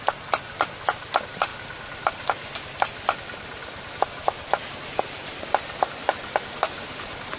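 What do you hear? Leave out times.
Knife chopping garlic on a round wooden chopping block.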